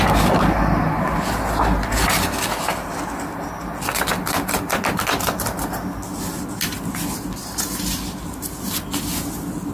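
Paper and stationery handled on a desk: light rustling with scattered small clicks and taps, a quick run of them about three and a half to four and a half seconds in.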